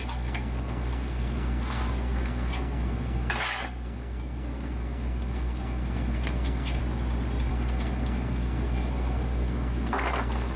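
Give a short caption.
MSD Mag 44 ignition test stand running with a steady hum, with scattered sharp metallic clicks and clinks as spark plugs are handled and swapped in the bench's plug mounts.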